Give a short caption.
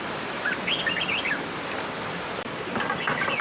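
Birds chirping over a steady high insect drone, with runs of sharp knocks through most of the first two-thirds, from wooden poles being struck while a pole-frame shelter is built.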